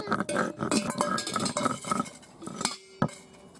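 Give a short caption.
Stone roller rocked and knocked on a flat grinding stone (sil and nora), crushing tomatoes, green chillies, ginger and garlic into a wet paste: rapid clacks of stone on stone with squelching.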